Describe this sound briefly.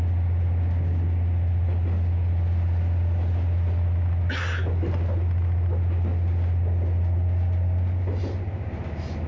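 KiHa 48 diesel railcar under way, heard from inside its rear cab.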